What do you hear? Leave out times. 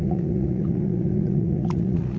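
A steady low mechanical hum from the boat, holding one pitch throughout.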